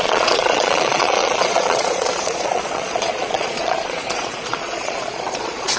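Homemade cardboard RC tractor driving over rough concrete: its small electric gear motor and wheels give a dense crackling rattle that gradually fades as it moves away.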